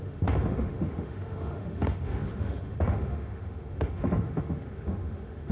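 Aerial fireworks shells bursting: about seven sharp bangs at irregular spacing, roughly one a second, each trailing off into a low rumble.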